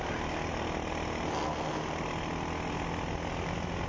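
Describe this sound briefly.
Racing kart engine heard on board at racing speed, running hard with its pitch rising and falling as the driver works the throttle through corners and straights.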